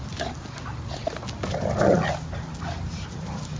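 Great Danes play-wrestling in dirt: short scuffling sounds, and about one and a half seconds in, one dog lets out a brief play vocalization that falls in pitch.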